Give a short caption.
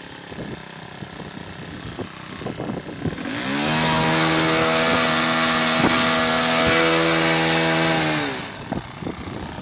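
Model aeroplane engine idling roughly, with wind buffeting the microphone.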